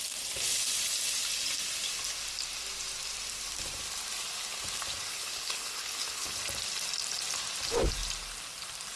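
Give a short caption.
Chopped red onions hitting hot oil in a pan, starting with a sudden loud sizzle that eases into a steady sizzle as they fry.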